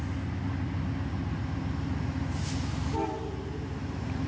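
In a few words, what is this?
passenger train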